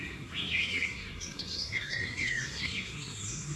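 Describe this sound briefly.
Birds chirping and singing continuously: many short, high chirps, trills and quick rising calls overlapping one another, over a faint low hum.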